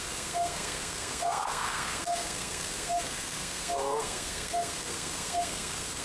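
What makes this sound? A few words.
patient monitor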